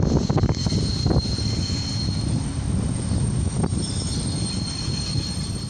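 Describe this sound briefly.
Riga-built 412-series electric multiple unit rolling slowly in on arrival.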